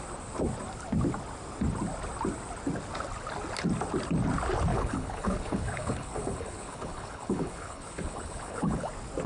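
Soft, irregular knocks and small water slaps against a plastic fishing kayak's hull, roughly every half second, over faint creek water.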